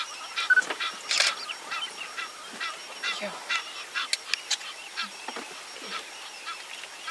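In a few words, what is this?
wild dog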